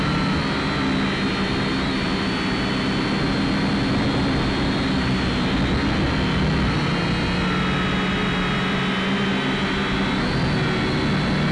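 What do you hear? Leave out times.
Syma X5C quadcopter's four propeller motors whining loudly and steadily, heard close up from the drone's own onboard camera. The pitch wavers slightly up and down as the throttle changes in flight.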